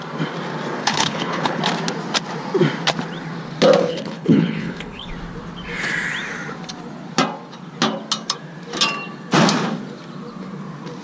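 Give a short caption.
Handling of an old laptop: scattered sharp clicks, taps and knocks of its plastic casing and panels being worked by hand and set against concrete and a motorcycle.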